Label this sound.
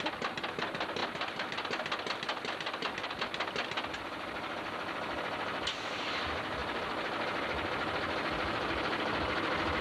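engine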